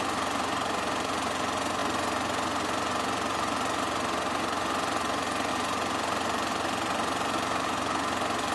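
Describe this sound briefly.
Super 8 film projector running steadily, a continuous mechanical whir and clatter of the film transport, unchanged across the picture cuts.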